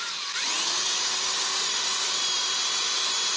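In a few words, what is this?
electric drill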